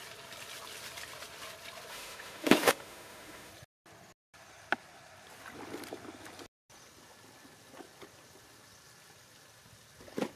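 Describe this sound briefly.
Water from a garden hose pouring and splashing into a steel basin of cow offal as it is washed, steady and loud, with a few louder splashes.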